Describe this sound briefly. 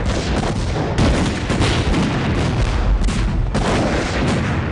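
Battle gunfire, many rifles and automatic weapons firing rapidly and overlapping.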